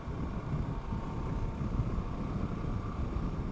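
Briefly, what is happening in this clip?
Harley-Davidson Pan America Special's 1252 cc 60-degree V-twin running steadily at highway speed, about 65–70 mph, mixed with a steady rush of wind.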